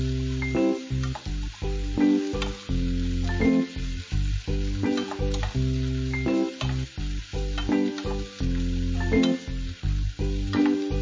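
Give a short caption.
Napa cabbage sizzling as it is stir-fried in a wok, with a wooden spatula scraping and tossing the leaves in an irregular run of knocks.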